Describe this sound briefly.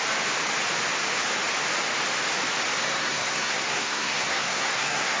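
Water cascading down the stepped tiers of a concrete park waterfall: a steady, even rush with no let-up.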